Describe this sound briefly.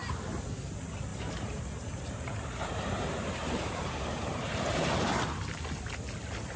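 Small waves breaking and washing up onto a sandy beach.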